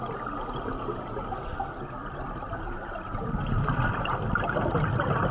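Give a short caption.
Underwater noise heard through a camera housing.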